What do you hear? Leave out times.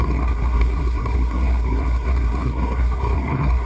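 Steady wind and road noise of a road bicycle rolling along pavement, heard on a handlebar-mounted camera: a constant low rumble with a steady hum higher up and no break.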